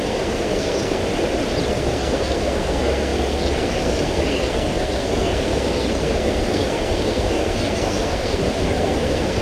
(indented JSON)
{
  "title": "Volarje, Tolmin, Slovenia - Soča near vilage Volarje",
  "date": "2020-05-24 09:42:00",
  "description": "River soča and some birds singing.\nRecorded with ZOOM H5 and LOM Uši Pro, Olson Wing array. Best with headphones.",
  "latitude": "46.21",
  "longitude": "13.67",
  "altitude": "171",
  "timezone": "Europe/Ljubljana"
}